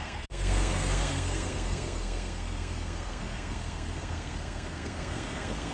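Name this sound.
bus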